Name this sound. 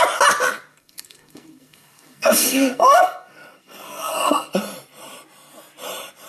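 human voice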